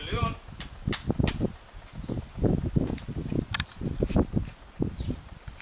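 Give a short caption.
Footsteps and scuffs of a person climbing down off stone blocks and walking over rocky, gravelly ground, with sharp clicks of shoes on stone and uneven low rumbles of wind on the microphone.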